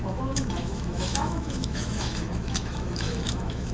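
Close-up chewing and crunching of glazed Korean fried chicken, with many short, sharp crackles of the crisp skin and the wet squish of meat being pulled apart by hand.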